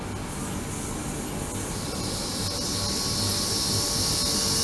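Ultrasonic cleaner tank running, a high hiss of cavitating water that grows stronger and sharper about two seconds in.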